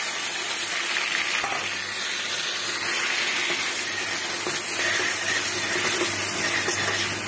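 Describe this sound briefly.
Wet tomato, ginger and green-chilli paste hitting hot oil in a nonstick kadai: a loud sizzle starts at once and keeps going as the masala fries.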